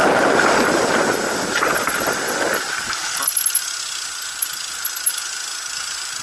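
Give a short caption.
Steady rumble of a bicycle being ridden, with a few sharp clicks.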